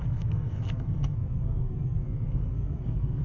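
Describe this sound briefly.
Fiat Stilo 1.2 four-cylinder petrol engine and road noise heard inside the cabin while driving.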